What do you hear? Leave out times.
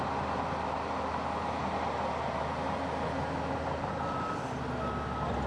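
Bulldozer's diesel engine running steadily.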